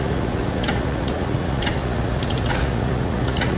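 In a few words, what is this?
computer keyboard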